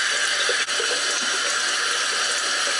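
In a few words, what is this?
rushing noise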